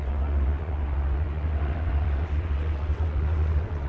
bob smith spring cup ... twins group A qualifying ... luhd pm-01 mics to zoom h5 ...